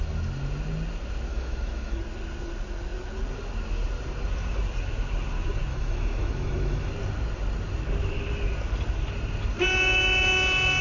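Steady low road and engine rumble inside a moving car. Near the end, a car horn blares for about a second and a half.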